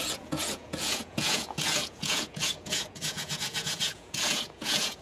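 Hand tool scraping back and forth along a van's sheet-metal door-sill channel, in quick rasping strokes about three a second, working loose hardened dirt and rust caked under a removed door seal.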